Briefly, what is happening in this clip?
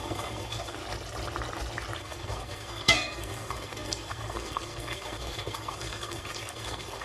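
Thick beef curry simmering in a steaming steel pot, a steady soft bubbling.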